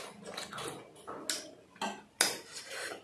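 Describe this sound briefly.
Metal forks clicking and scraping irregularly against plates as soft, syrup-soaked sweets are speared and eaten, with some chewing.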